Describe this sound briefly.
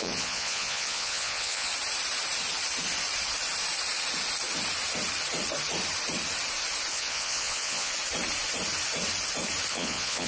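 Mutton pieces sizzling as they fry in a metal wok, with a metal spatula scraping and knocking against the pan in many short strokes as the meat and turmeric are stirred.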